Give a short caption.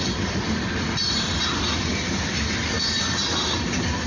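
Norfolk Southern freight train rolling past: a steady rumble of wheels on rail, with a high-pitched wheel squeal that comes and goes and some clacking over rail joints.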